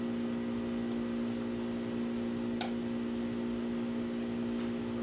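Steady mechanical hum of a running motor, with a buzzing low tone and overtones that never change, and one sharp click nearly three seconds in.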